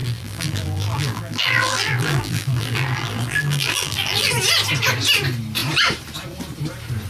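Chihuahua puppies yapping and squealing in play, a string of short high-pitched cries bunched in the middle.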